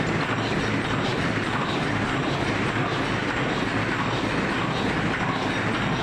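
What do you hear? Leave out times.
High-speed paper cup making machine running: a steady, loud mechanical clatter.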